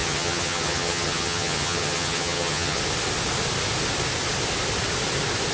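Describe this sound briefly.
Waterfall running high after heavy rain: a steady rush of floodwater pouring over a wide ledge and churning below it, even and unbroken throughout.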